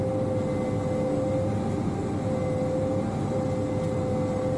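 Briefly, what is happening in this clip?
Ploeger self-propelled pea viner running while harvesting: a steady machine drone with a constant high whine.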